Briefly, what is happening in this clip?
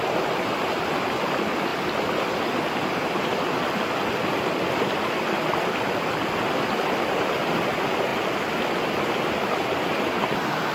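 Rocky stream rushing over small cascades: a steady, even rush of water.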